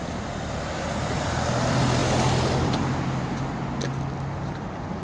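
An SUV driving past close by: its noise swells to a peak about two seconds in, with a steady engine hum, then fades away.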